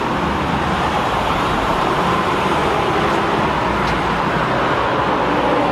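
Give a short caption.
Steady road traffic noise from cars on the street alongside.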